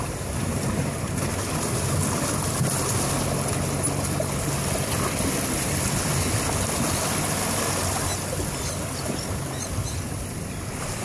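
Sea surf washing and splashing steadily among shore rocks, with wind on the microphone.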